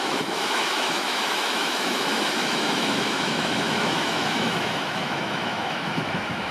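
Berlin S-Bahn class 481 electric multiple unit passing close by and running away down the track: rolling wheel-on-rail noise with a steady high whine, loudest about halfway through and fading toward the end.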